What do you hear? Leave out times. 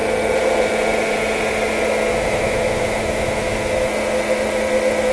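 Radio-controlled scale MD 369 model helicopter flying at a distance.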